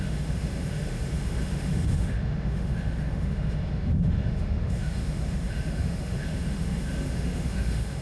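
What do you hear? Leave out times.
Passenger train coach rolling at speed, heard from inside: a steady low rumble of wheels on rail.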